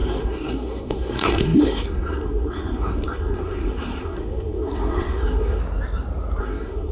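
A cast with a spinning rod: the line hisses off the reel spool for about a second, then a single sharp snap as the reel's bail closes, followed by a short rising squeak. After that only faint handling and water sounds.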